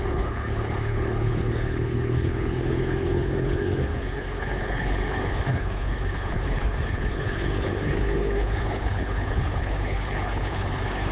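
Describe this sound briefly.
BMW F800GS parallel-twin motorcycle engine running on the move, with steady wind noise. Its pitch rises several times as the bike accelerates, with short dips in between.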